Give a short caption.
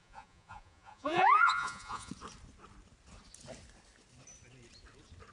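Giant schnauzer giving a series of short pitched calls.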